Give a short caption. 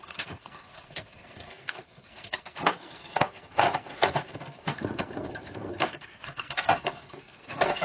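Gun-cleaning brush scrubbing paint off shotgun parts in a metal trough: irregular rasping strokes, some quick and some drawn out.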